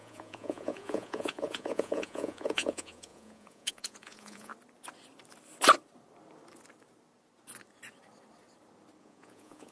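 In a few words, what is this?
dog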